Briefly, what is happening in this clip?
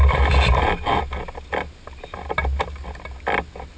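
Wind buffeting the microphone of a camera mounted on a hang glider during launch and climb-out, as a low rushing rumble.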